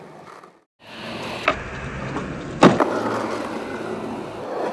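Skateboard wheels rolling over pavement, with a light tap about one and a half seconds in and a loud, sharp clack of the board against the ground near three seconds in.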